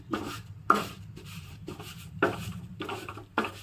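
Round wooden khakhra presser pressed and rubbed over a khakhra on a flat griddle during roasting, giving a rough scraping stroke a little more often than once a second, a few with a sharper knock.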